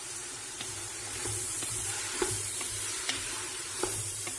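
Green beans and chopped tomatoes sizzling as they sauté in butter and oil in a pressure-cooker pot: a steady frying hiss with a few sharp clicks.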